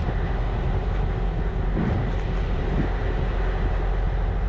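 Heavy diesel engine idling steadily with a constant low hum, with a couple of faint knocks about two and three seconds in.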